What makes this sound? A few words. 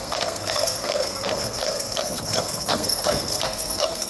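horse hooves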